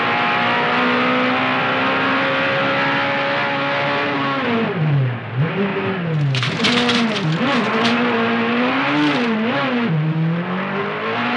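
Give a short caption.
Peugeot 405 T16 hill-climb car's turbocharged four-cylinder engine at full throttle on gravel.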